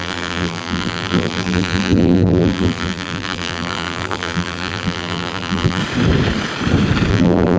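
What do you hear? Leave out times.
Wind buffeting the microphone in uneven low gusts over a steady hiss of bicycle tyres rolling across snow-covered lake ice.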